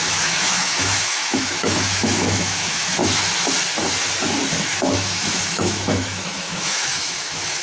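Chopped onions and tomatoes sizzling in hot oil in a metal kadai, with a metal ladle scraping and clacking against the pan as they are stirred.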